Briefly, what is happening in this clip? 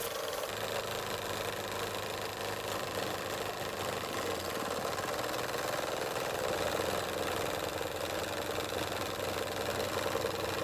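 DM-1 model steam engine running steadily at speed while driving a small dynamo off its flywheel: a continuous hiss with a fast mechanical clatter.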